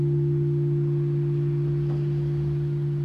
Carillon, Bergues, France - Carillon, Bergues, 3 p.m.
The carillon of the Beffroi in Bergues, scene of the popular movie "Bienvenue chez les Ch'tis", recorded up in the chamber of the carillonneur. Zoom H2.